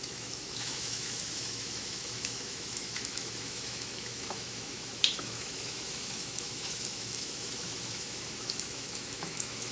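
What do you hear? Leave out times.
Breaded potato balls frying in hot oil in a frying pan: a steady bubbling sizzle dotted with small crackles.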